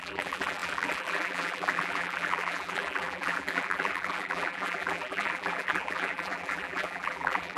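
Audience applauding. The clapping breaks out just as the piano's final chord dies away, then keeps up at a steady level.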